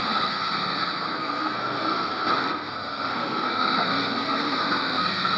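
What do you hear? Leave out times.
Demolition derby cars' engines running and revving together, the pitch rising and falling as the cars move around the arena.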